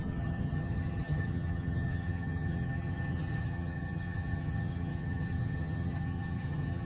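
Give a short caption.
Jet airliner cabin noise in flight: a steady low rumble with a whining engine tone on top.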